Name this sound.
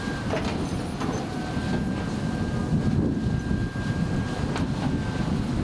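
excavator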